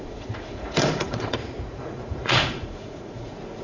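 A quick cluster of small clicks and knocks about a second in, then one sharper, louder knock about two and a half seconds in, over faint room hum.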